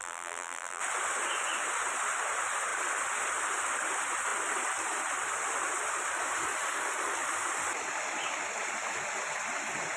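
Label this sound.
stream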